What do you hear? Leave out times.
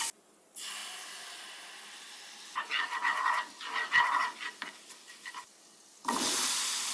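Minced garlic sizzling in melted butter in a nonstick frying pan, stirred with a wooden spatula that scrapes and taps the pan.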